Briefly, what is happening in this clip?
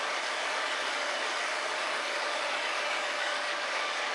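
MAN Cromoman 70 web offset printing press running in production: a steady mechanical din with a few high whining tones held over it.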